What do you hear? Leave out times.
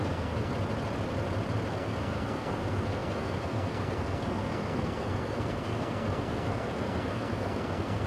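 Fire engine running at idle, a loud steady rumble with hiss.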